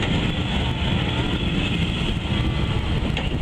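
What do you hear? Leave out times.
Passenger coaches rolling past close by on the rails: a steady rumble and rattle of wheels, with a faint squeal now and then.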